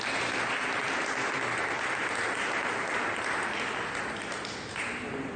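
A roomful of people applauding, a dense patter of many hands that ends about four and a half seconds in.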